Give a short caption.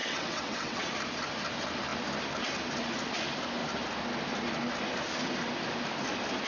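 Broad-gauge passenger coaches of an intercity express train rolling slowly past, their wheels clacking over the rail joints in a steady run of clicks.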